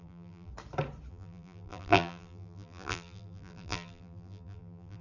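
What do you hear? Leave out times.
A deck of tarot cards being shuffled by hand: irregular sharp snaps and taps of the cards.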